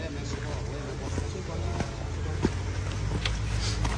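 Low, steady rumble of the Tank 300 SUV's engine as it moves slowly on the muddy off-road slope, with a few faint clicks from the track.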